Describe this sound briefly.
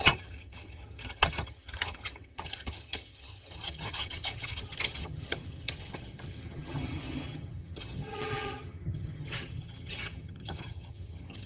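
Small scissors snipping through a sheet of printer paper, cutting out a printed bird image, in short irregular cuts, with the paper rustling as it is turned and handled.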